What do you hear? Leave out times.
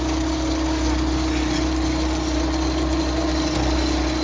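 Wooden cot leg being turned on a running wood lathe: a hand-held chisel scrapes and cuts the spinning wood over a steady machine hum.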